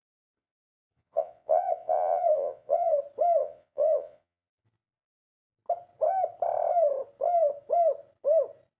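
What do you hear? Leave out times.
Spotted dove cooing.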